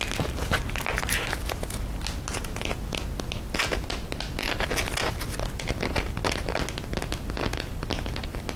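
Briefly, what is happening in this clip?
Close-miked handling of a laptop power adapter and its rubber cables: quick scratchy rustles and small plastic clicks as the cord is turned and rubbed.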